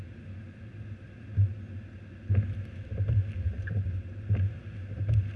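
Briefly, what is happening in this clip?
Low rumble inside a car's cabin in a snowstorm: the car's running engine and wind buffeting the car in irregular gusts.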